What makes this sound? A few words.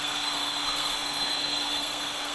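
angle grinder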